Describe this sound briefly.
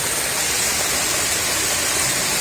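Shallow stream water spilling over low stone ledges and running across a pebble bed: a steady, even rush of flowing water.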